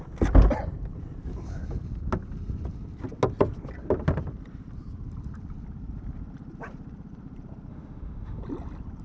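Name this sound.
boat knocks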